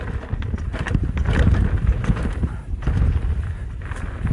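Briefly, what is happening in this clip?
Mountain bike descending rough trail: wind buffeting the microphone in a steady low rumble, with frequent irregular knocks and rattles from the bike over roots and rocks.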